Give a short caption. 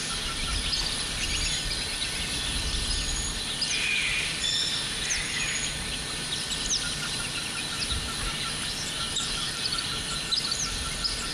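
Rainforest ambience: many birds calling and chirping over a steady high insect drone, with a rapid pulsing trill repeating through the first two-thirds.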